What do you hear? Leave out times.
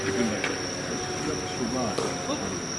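A steady high insect chirring under faint, distant voices calling across the field.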